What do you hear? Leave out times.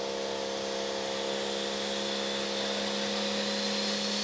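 Pro stock pickup's turbocharged diesel engine running at the line, building slowly.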